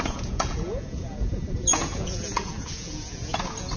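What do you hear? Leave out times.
Frontón rally.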